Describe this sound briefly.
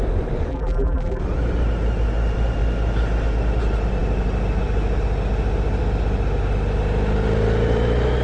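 Motorcycle engine running while riding downhill through hairpin bends, its pitch rising and falling with the throttle over a steady low rumble.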